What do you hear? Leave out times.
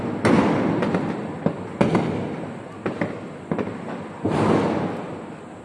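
Fireworks going off: about eight sharp bangs at irregular intervals, each trailing off in a fading rumble.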